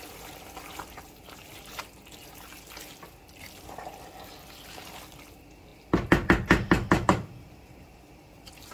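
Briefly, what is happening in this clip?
Spoon stirring thick, creamy fettuccine Alfredo in a pot, giving soft wet squelches of noodles and sauce.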